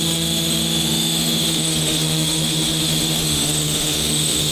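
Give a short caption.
DJI F450 quadcopter's electric motors and propellers buzzing right beside the camera mounted on its frame, the hum shifting in pitch as the throttle changes, with a steady high whine over it.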